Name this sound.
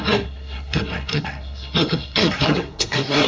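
hand tool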